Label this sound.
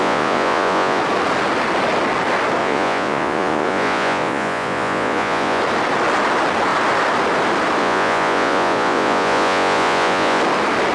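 wind noise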